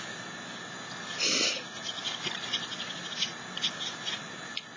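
Fingers rubbing and smudging soft pastel over a stencil on a textured plaster canvas, with faint scratches and a few light ticks. About one and a half seconds in, a short loud rushing noise.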